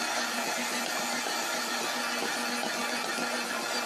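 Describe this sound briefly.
KitchenAid tilt-head stand mixer running, its motor kneading stiff bread dough in a stainless steel bowl. A steady whir with a low hum underneath.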